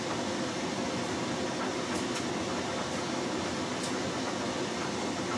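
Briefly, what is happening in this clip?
LG Direct Drive 6 Motion front-loading washing machine in its main wash, the drum turning and laundry sloshing through soapy water in a steady churn.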